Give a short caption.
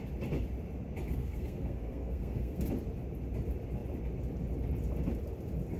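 Mugunghwa-ho passenger train running along the line: a steady low rumble of the wheels on the rails, with a few faint clicks.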